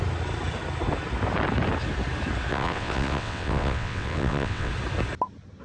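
Steady outdoor rumble of wind on the microphone mixed with street traffic noise. It stops abruptly with a short click near the end.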